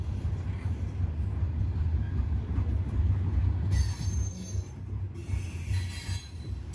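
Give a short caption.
Coal train hopper cars rolling past close by with a steady low rumble of wheels on rail.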